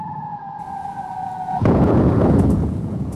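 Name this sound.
bomb explosion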